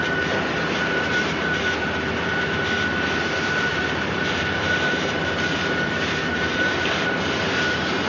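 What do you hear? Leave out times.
Sugar mill machinery running: a loud, steady mechanical din with a high-pitched whine held throughout.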